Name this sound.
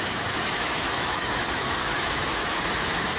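rain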